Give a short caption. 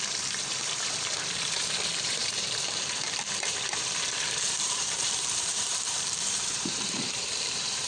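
Hot oil sizzling in an aluminium pot as chopped tomatoes and green chillies are added to fried cumin and onion and stirred with a wooden spatula.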